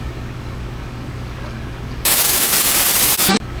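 Loud white-noise static that cuts in abruptly about two seconds in and cuts off just as abruptly a little over a second later. Before it there is a quieter stretch with a low steady hum.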